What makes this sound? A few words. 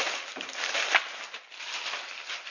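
plastic bag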